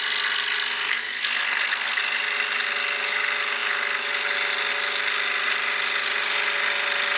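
Excalibur 21-inch scroll saw running steadily at medium speed, its No. 5 reverse-tooth blade cutting a bevel through a wooden plaque, with a brief dip in the sound about a second in.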